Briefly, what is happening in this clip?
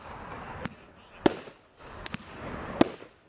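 A 20-shot 500-gram consumer fireworks cake (Red Apple Fireworks 'Pagoda') firing shot after shot.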